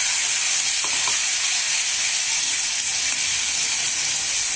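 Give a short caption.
Wet ground masala paste of onion, tomato, ginger, garlic and spices hitting hot oil in a kadai.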